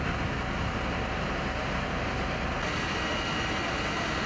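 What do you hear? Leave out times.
City street noise with vehicle engines running, shifting abruptly at the edits.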